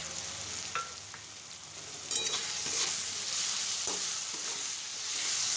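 Diced onion and capsicum sizzling in hot oil in a pan while being stirred, with a few sharp knocks against the pan. The sizzle grows louder about two seconds in.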